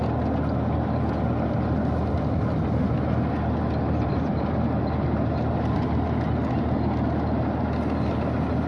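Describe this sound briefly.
Tractor engine running steadily as it pulls a potato digger, together with the rattle of the digger's rod-chain elevator sifting soil and potatoes.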